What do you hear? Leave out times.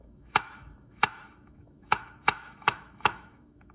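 Chef's knife slicing button mushrooms on a wooden cutting board: eight sharp knocks of the blade striking the board at an uneven pace.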